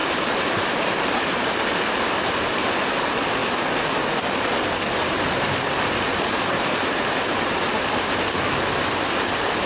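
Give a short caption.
Steady even hiss of rain falling.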